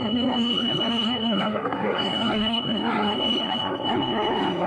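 Weak shortwave AM signal on 4865 kHz through a Tecsun S-2000 receiver: steady static hiss with a constant high whistle, the heterodyne from the neighbouring station on 4862 kHz, and faint broadcast audio buried beneath the noise.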